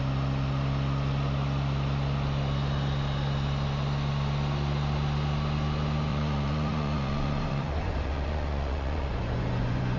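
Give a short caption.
Triumph Trident 660's inline three-cylinder engine running steadily under a riding motorcyclist. Its note jumps in pitch suddenly several times, as gears are changed.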